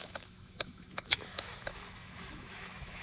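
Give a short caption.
Wind rumbling on the microphone over small waves lapping at a kayak.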